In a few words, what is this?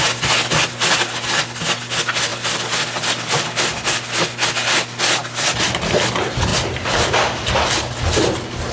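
cloth rubbing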